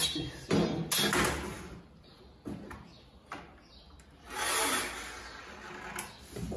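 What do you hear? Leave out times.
A wooden marking strip scraping and knocking against an MDF cabinet side panel as lines are marked on it. There are several short scratchy rubbing strokes, a few of them ending in sharp knocks.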